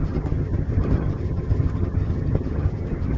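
Triumph Tiger 1200 motorcycle running at a steady cruising speed, its engine rumble mixed with wind and road noise on the bike-mounted microphone.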